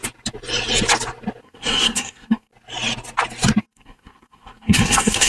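A glue stick rubbing along paper and sheets of printer paper being handled and pressed flat on a cutting mat, in short bursts of rustling and rubbing, the loudest near the end.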